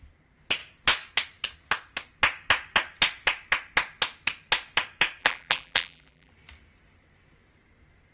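One person clapping her hands close to the microphone: a steady run of about twenty sharp claps, roughly four a second, lasting about five seconds.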